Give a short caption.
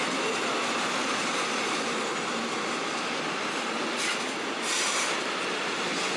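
Freight train wagons rolling past at speed: a steady, loud rumble of steel wheels on rail.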